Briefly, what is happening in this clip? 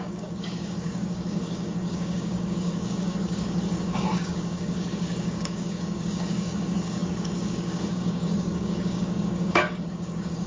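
Metal spoon stirring and scooping through thick curry in a ceramic bowl, with a few sharp clinks of the spoon against the bowl, over a steady background hiss and hum.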